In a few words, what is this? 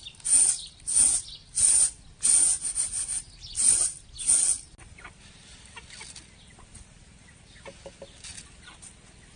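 rice tray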